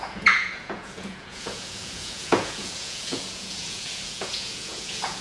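Plastic squeegee being pushed across wet paint protection film on a car hood, a wet hiss that settles in from about one and a half seconds in, with several light knocks and taps as the squeegee is set down and moved.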